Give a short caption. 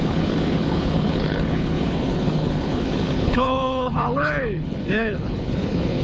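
Motorcycle engines running at cruising speed within a large group ride, with wind rush on the helmet microphone. A few short rising-and-falling sounds stand out.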